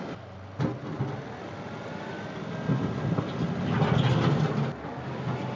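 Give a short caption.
A John Deere 2038R compact tractor's three-cylinder diesel engine running as the tractor drives over the ground.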